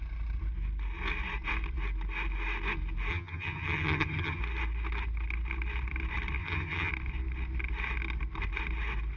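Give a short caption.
ATV engine running steadily as the quad rides along a rough dirt trail, a continuous low drone mixed with frequent small knocks and rattles from the bumpy ride.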